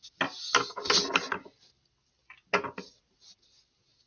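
Irregular clicks, taps and short rubbing scrapes of things being handled on a wooden tabletop, with near-silent gaps between them.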